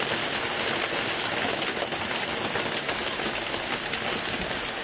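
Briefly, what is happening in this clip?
Heavy rain pouring down steadily, an even hiss of falling drops that does not let up.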